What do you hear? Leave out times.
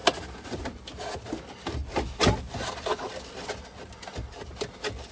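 Rubbing and rustling with scattered small clicks as the paper heater control plenum and pleated defroster duct hoses are pushed into place by hand.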